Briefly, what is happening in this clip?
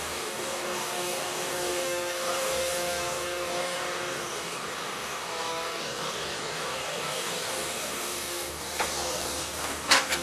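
Wheeled excavator's diesel engine running under load as the boom and bucket work the mud.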